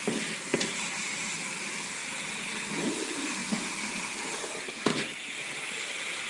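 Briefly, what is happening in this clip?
Water spraying from a hose spray nozzle onto a wet rug: a steady hiss, with a few short knocks and splashes along the way.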